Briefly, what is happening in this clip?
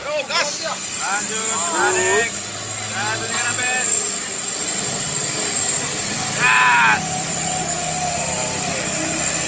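Heavy diesel truck engines running at low speed as trucks crawl through mud.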